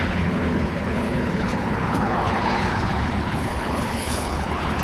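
Car engine idling, a steady low rumble.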